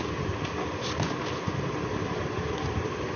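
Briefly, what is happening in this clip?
Mangoes being moved by hand in a newspaper-lined cardboard box.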